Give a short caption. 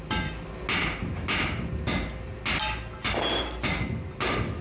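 Hand hammer striking a heated metal tie rod end part in a steady rhythm.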